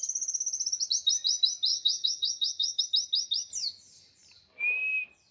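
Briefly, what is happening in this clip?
A pleci (white-eye) singing.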